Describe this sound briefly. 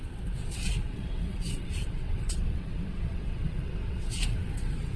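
Cabin noise of a BAIC X55 SUV under way in traffic: a steady low rumble of road and engine, with a few brief high hisses scattered through it.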